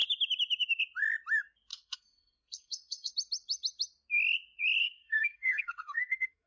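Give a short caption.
White-rumped shama singing.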